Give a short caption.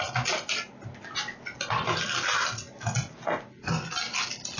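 2019-20 Upper Deck Series One hockey card packs being handled and torn open by hand.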